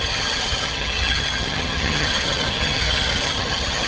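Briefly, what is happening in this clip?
Freight train of covered hopper cars rolling past close by.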